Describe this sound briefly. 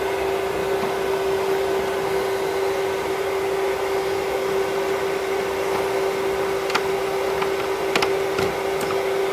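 A steady electrical hum on one fixed tone, with a few faint clicks and taps as an HDMI plug is handled and pushed into a laptop's side port.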